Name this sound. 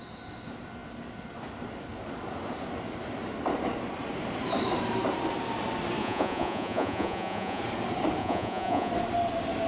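train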